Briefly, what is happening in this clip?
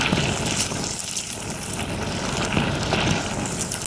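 Pot of pomegranate seeds and juice cooking over a wood fire, with a faint hiss of sizzling and simmering and scattered sharp crackles from the burning wood.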